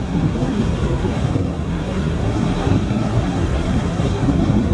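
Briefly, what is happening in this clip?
Sea surf breaking and washing over a rocky shore, a continuous dense rush of water with wind buffeting the microphone.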